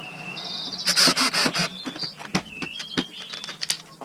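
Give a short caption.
Cordless drill driving screws into pine boards in three short bursts, each a fast rattle of clicks.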